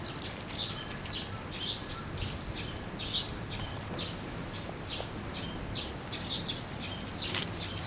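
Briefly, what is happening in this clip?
Small birds chirping.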